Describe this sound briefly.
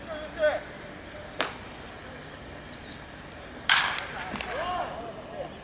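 A few sharp cracks of a baseball being pitched and struck in live batting practice.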